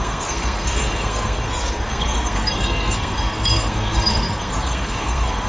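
Chimes ringing: scattered short, high tinkling notes throughout, over a steady low rumble.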